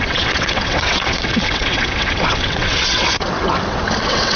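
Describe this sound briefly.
Water sloshing and dripping in a cooking pot as fish are handled and the pot is stirred, with scattered small clicks.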